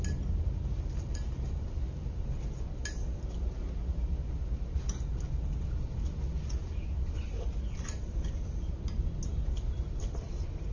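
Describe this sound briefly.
Metal spoon clinking and scraping against a bowl as someone eats soup.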